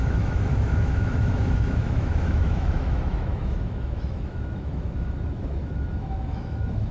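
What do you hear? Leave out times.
Diesel engine of an MLW S-13u end-cab switcher locomotive running with a low rumble as it moves boxcars.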